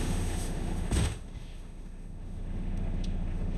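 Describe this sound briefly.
The 2.2-litre Isuzu C223 four-cylinder diesel of a 1985 Chevy S10 pickup running, heard from outside the truck.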